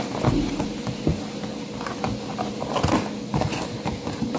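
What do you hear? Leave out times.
Paperboard takeaway box being folded and creased by hand, with irregular taps and crackles of card against the table, over a steady faint hum.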